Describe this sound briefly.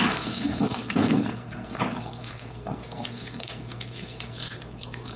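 A Chihuahua biting and chewing kernels off a corn cob: irregular wet crunches.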